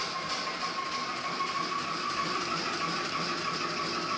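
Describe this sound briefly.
Crossley OE1 horizontal oil engine running steadily, its single cylinder firing in a fast even rhythm.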